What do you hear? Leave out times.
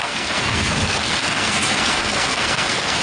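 Heavy rain mixed with hail falling steadily on pavement and roofs, with thunder rumbling low after a nearby lightning bolt.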